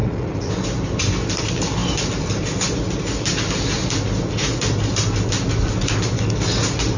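Small craft scissors snipping through stamped cardstock in short, irregular cuts, fussy cutting around a stamped image.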